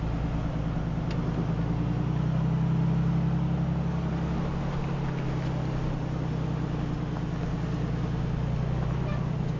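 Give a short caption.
A lifted Jeep Cherokee XJ's engine is working under load as it crawls over boulders, its revs rising and falling with the throttle.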